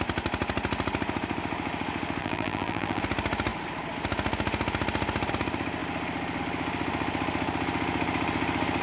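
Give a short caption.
Small engine of a homemade garden tractor running with a rapid, rattling exhaust beat. It dips in loudness a few times as the throttle and load change.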